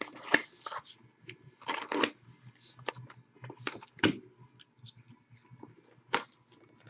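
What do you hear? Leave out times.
Hands opening and handling trading-card packaging: scattered rustles and taps of cardboard and wrapper.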